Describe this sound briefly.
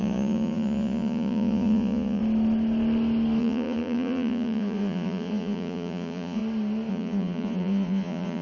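Turbocharged diesel pickup truck pulling a sled at full throttle.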